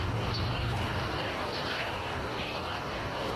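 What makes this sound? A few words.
songbird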